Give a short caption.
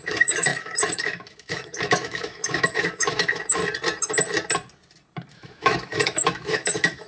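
Vintage hand-cranked nut chopper grinding pecans: the crank mechanism squeaks as the blades crunch through the nuts. The cranking comes in runs, broken by a few short pauses.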